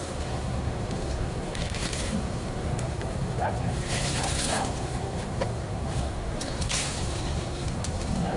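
Long-handled loppers cutting into dry brush and berry vines: sharp snips and snaps with bursts of rustling branches, the loudest about halfway through and again near the three-quarter mark.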